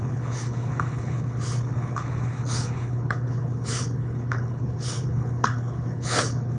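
A tennis ball tossed and caught in the hand: faint soft taps about every second, alternating with short hissy puffs, over a steady low hum.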